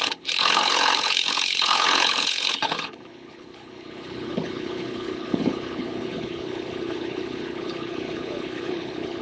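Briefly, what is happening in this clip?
MIG welder arc crackling in about six short stabs.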